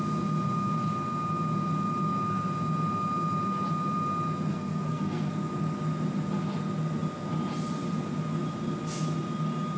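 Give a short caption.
Comeng electric suburban train running through the underground City Loop, heard from inside the carriage.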